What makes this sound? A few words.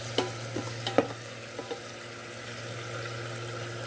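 frying meat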